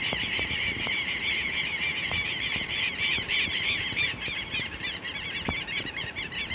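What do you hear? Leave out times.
A dense outdoor chorus of animal calls.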